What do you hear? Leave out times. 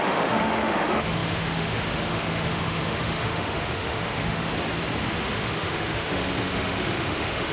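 Small mountain waterfall: water falling and rushing in a steady, loud wash.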